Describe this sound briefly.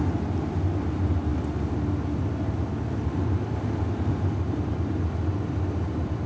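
Steady drone of road and engine noise inside a car's cabin while cruising on a motorway, a low rumble with no changes or distinct events.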